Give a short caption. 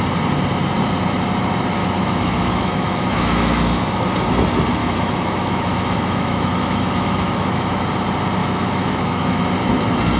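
Caterpillar 955 track loader's diesel engine running steadily.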